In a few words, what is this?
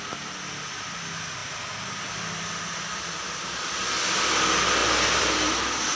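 traffic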